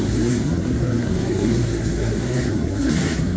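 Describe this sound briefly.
Honda CRF250 dirt bike's single-cylinder four-stroke engine running hard while ridden, its revs rising and falling over and over.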